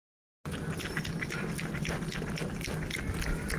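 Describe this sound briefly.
An animal chewing and smacking on noodles.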